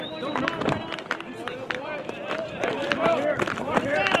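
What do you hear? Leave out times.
Several voices of players and spectators shouting and calling out at a baseball game, overlapping throughout.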